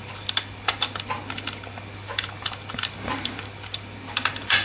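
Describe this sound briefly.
Small precision screwdriver unscrewing the screws of a plastic Logitech M705 mouse: faint, irregular little clicks and ticks of the tip in the screw heads and of the plastic body being handled.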